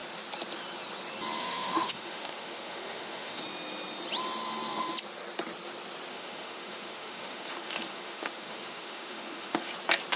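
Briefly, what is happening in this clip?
Small wooden box parts being fitted together by hand: scattered light wooden clicks and knocks over a steady workshop hum.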